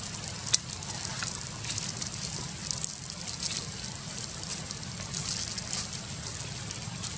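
Outdoor forest ambience: a steady high hiss that flickers in quick pulses, over a low steady rumble, with a few sharp clicks, the loudest just under half a second in.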